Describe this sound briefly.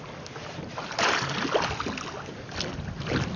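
Drift boat oars dipping and pulling through river water, with wind rushing on the microphone.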